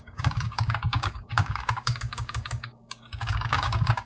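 Typing on a computer keyboard, a quick run of keystrokes with a brief pause about three seconds in.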